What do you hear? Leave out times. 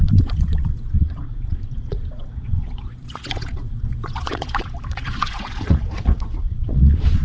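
Choppy lake water lapping and slapping against the hull of a small fishing boat, with a few brief splashy rushes.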